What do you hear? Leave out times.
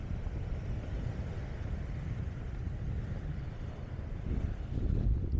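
Wind buffeting the microphone in gusts.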